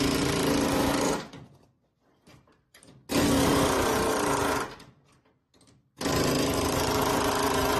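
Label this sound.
air chisel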